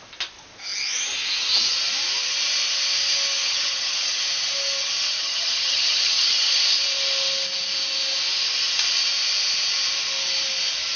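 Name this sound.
rotary tool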